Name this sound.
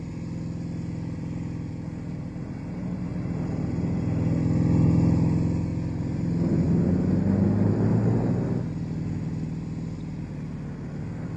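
car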